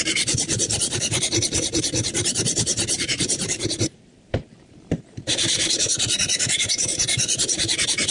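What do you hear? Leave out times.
Sharpening stone on the guide rod of a Hapstone R2 guided knife sharpener, rubbed rapidly back and forth along a knife edge: a steady abrasive scraping. A few clicks come before the stroking starts.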